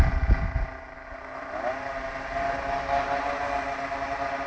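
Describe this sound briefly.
Two-stroke 50cc scooter engines, a Piaggio Zip SP and a scooter with a Minarelli rotary-valve engine, revving hard under full-throttle acceleration.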